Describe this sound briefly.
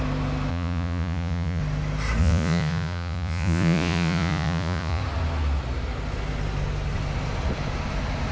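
Ford 302 V8 engine in a 1951 Ford F3 pickup, heard at the engine bay.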